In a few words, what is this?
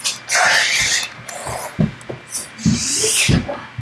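breathing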